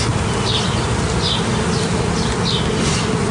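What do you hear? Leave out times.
Honey bees buzzing in a steady hum as they fly around an open hive box and their package.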